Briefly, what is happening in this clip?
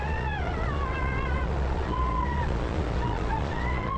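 Loud, steady rush of wind and aircraft engine noise in the cabin of a skydiving plane with its door open at altitude. A high-pitched voice cries out over it at times.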